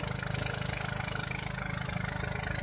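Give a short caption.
Motorboat's engine running steadily under way, with water rushing along the hull.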